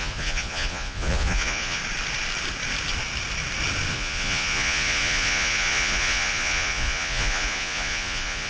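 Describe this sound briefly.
Kiteboard riding across choppy water: a steady rush of wind and water on the rider's body-mounted camera microphone.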